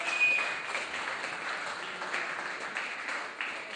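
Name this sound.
crowd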